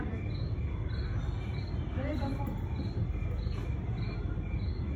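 Crickets chirping in an even rhythm, about three chirps every two seconds, over a steady low background hum.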